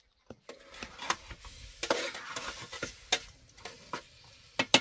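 A metal spatula stirring and scraping in a cooking pot set on a wood fire, with scattered clinks and knocks. A few sharp taps come near the end.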